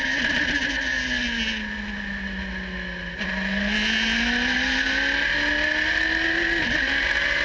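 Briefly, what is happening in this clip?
Radical sports-racing car's engine heard onboard at racing speed. The revs fall off.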